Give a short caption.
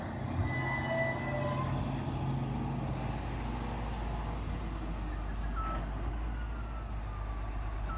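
Caterpillar 637C twin-engine scraper's diesel engines running steadily as it drives across the dirt.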